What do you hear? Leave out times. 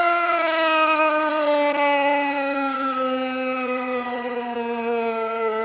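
Elektror S4 (A) electromechanical siren sounding the fire-alarm signal. It holds its high tone of about 510 Hz.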